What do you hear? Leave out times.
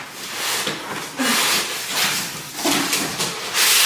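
A large cardboard TV box being slid up off the set.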